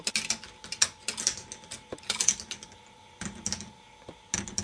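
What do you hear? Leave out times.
K'nex ball machine running: its single motor and lifts give a steady whirring and ratcheting.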